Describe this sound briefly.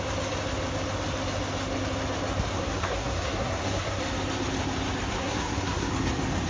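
Combine harvester running steadily with its unloading auger pouring threshed rice grain into a tractor trolley, a continuous engine hum with no change in pitch.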